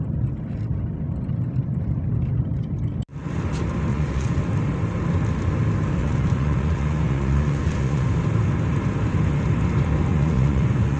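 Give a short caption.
Car road noise heard from inside the cabin while driving: a steady low engine and tyre rumble.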